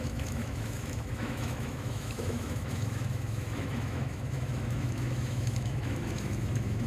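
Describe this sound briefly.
Water from a hose pouring and splashing onto a wet round slab, over a steady low rumble.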